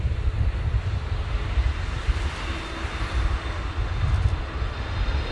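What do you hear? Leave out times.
Boeing 737 MAX 8's CFM LEAP-1B jet engines running at taxi power, a steady jet whine over a low rumble.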